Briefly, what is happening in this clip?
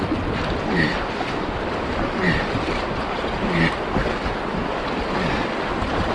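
Fast river water rushing around a canoe.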